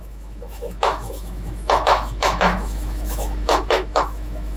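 Chalk writing on a chalkboard: a string of short, sharp taps and scratches as each stroke of the letters is made, coming irregularly with brief pauses between them.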